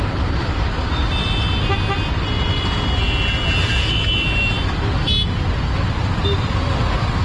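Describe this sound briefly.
Dense city traffic heard from a slow-moving Honda CBR250R motorcycle: a steady low rumble of engines and road noise, with vehicle horns tooting several times.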